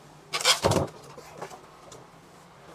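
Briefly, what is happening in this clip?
A cardboard box being handled and opened to take out an electric water pump, with scattered knocks and scraping.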